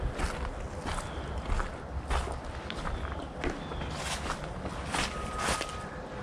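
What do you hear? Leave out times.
Footsteps walking through dry fallen leaves and grass on a woodland trail.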